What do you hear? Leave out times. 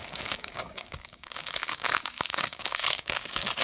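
Clear plastic wrapper of a trading-card pack being crinkled and torn open by hand.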